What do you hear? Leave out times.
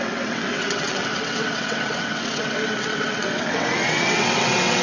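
Radio-controlled scale Caterpillar wheel loader running under load with a steady mechanical hum.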